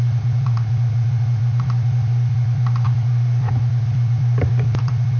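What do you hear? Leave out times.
Scattered, faint clicks from a computer mouse and keyboard over a steady low hum.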